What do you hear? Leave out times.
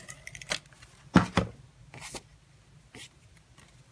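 Fast Fuse handheld adhesive applicator laying a strip of adhesive onto cardstock.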